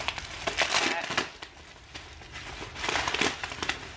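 Packaging being handled and opened, rustling and crinkling in two spells: one about half a second in and one near the end.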